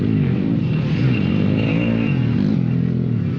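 Dirt bikes racing on a grasstrack, several motorcycle engines revving hard, their pitch repeatedly rising and falling.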